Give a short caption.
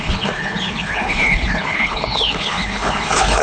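Small birds chirping and twittering in short rising and falling notes.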